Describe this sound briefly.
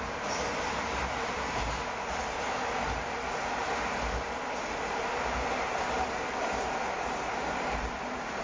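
Metro train of the 81-740 Rusich type running at speed between stations, heard from inside the car at the doors: a steady loud rumble and hiss of wheels on rails, with irregular low thumps.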